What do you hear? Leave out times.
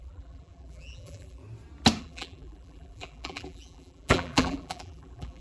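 A screwdriver clicking and scraping against a Briggs & Stratton engine block and its loose piston as the piston is pried out of the bore.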